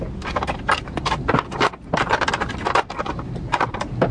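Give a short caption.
Makeup bottles, tubes and compacts of plastic and glass being set down and shifted about in a clear acrylic drawer organizer: a run of irregular clicks, clacks and knocks.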